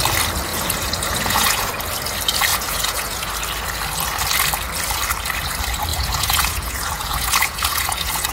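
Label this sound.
water trickle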